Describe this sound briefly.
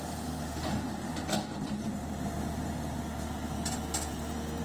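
Tata Hitachi EX200LC crawler excavator's diesel engine running steadily as it digs and dumps earth into a tractor trolley, with tractor engines idling alongside. Occasional sharp knocks come from soil and stones being dropped.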